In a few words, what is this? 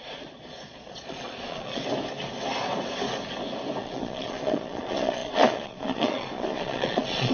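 breathing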